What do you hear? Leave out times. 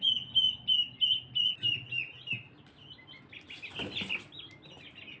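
Chicks peeping.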